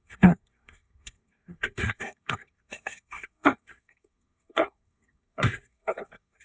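Irregular metallic clicks and light taps, roughly two a second, as a bolt and nut are worked by hand into the bore of a cast-iron tractor hydraulic control housing during assembly.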